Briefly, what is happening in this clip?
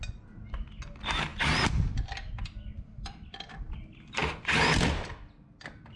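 A ratchet driving in the flange bolts of an intake runner.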